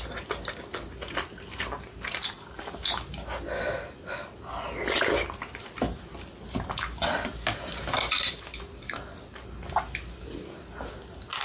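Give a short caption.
Close-miked chewing and crunching of food: crisp crackling bites of kimchi and mouthfuls of dumpling rice-cake soup, with spoon clinks against the bowl.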